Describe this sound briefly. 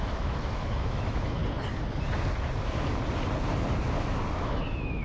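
Wind buffeting the microphone and knobby mountain bike tyres rolling over a dirt jump trail at speed, with a few sharp knocks along the way.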